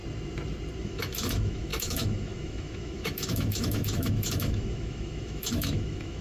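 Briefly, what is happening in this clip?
Steady low machinery rumble with irregular sharp clicks and knocks.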